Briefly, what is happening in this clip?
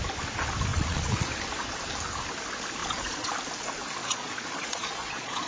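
Small spring-fed stream trickling and running steadily.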